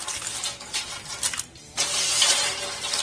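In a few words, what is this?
tortilla chips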